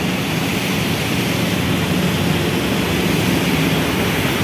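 Heavy rain falling: a steady, even hiss.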